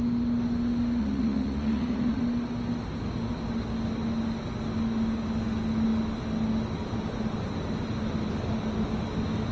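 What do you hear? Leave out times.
A steady machine drone with a constant low hum over a broad rumble.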